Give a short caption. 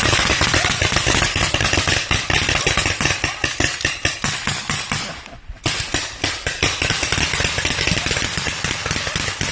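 Paintball markers firing in rapid, overlapping volleys: dense popping shots from several guns at once.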